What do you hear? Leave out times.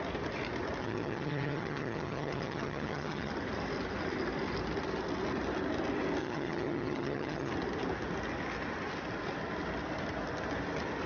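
Electric model train running on its track: a steady rolling noise of wheels and motor that grows louder as the cars come closer.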